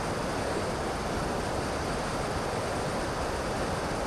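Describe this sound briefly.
Steady rush of airflow over the onboard camera of an HK BFG RC glider in flight, with a faint, even high whine from its electric motor and propeller.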